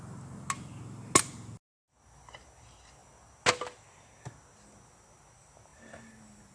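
Sharp wooden knocks of a knife being batoned through kindling on a chopping stump. There are two strikes in the first second and a half over a low steady hum. After a brief dropout comes a louder strike with a short ring, and a lighter one about a second later.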